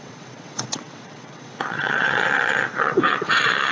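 Two faint clicks about a second in, then a person breathing out noisily close to the microphone: a steady breathy hiss from about two seconds in, broken briefly just after the three-second mark.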